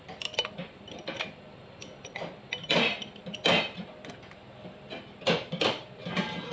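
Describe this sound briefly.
Metal clinks and knocks of a wrench against the alternator, its bracket and bolts on an engine block, as the alternator is being unbolted.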